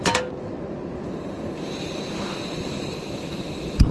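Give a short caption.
Soto Windmaster canister stove being lit: a metal clink.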